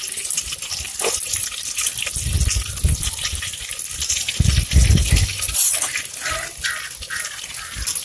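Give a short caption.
A masala-coated piece of red snapper frying in hot oil in a clay pot.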